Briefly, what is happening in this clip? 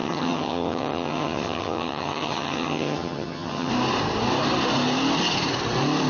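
Rally car engines revving hard as cars pass, the pitch climbing and dropping again and again with throttle and gear changes.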